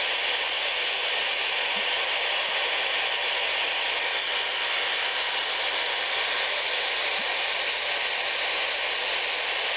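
Steady radio hiss from a Yaesu FT-817 receiver tuned to the noise that a toy walkie-talkie's superregenerative receiver radiates, strong enough to read S9 on the meter.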